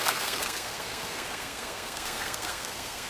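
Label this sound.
ambient noise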